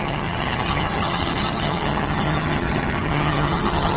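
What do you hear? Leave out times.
Diesel engine of an ACE backhoe loader, a Kirloskar diesel, running under load as the machine pushes and scrapes soil with its front bucket, its pitch rising and falling several times as the throttle changes.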